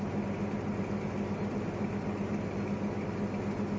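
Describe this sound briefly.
Alsthom diesel-electric locomotive No. 4401 idling at close range: a loud, steady, deep engine drone.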